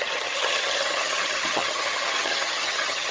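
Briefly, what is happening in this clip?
Fresh curry leaves and whole spices frying in hot oil: a steady sizzle with occasional sharp pops as the oil spits.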